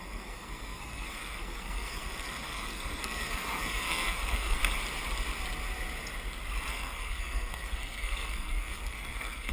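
Broken surf foaming and rushing around a kayak being paddled out through the whitewater, with a low wind rumble on the microphone. The rush of water swells about three and a half seconds in and stays fairly loud after.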